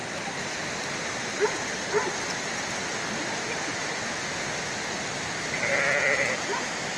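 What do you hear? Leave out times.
Sheep bleating over a steady rush of flowing river water: a couple of single bleats early on.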